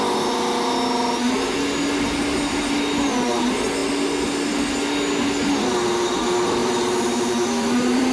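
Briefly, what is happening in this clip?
DeWalt jobsite table saw running and ripping hardwood boards, its motor whine dipping and recovering in pitch as the blade takes each cut.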